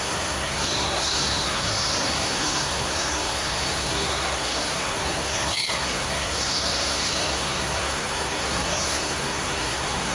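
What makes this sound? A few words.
waterfall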